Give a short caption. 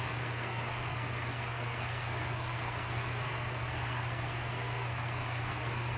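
Steady background hiss with a low, even hum underneath; it does not change at any point. This is the recording's room tone.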